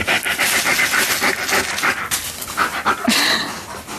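A husky-malamute cross panting rapidly through an open mouth in an even rhythm, worn out after play. About three seconds in comes one short, louder sound.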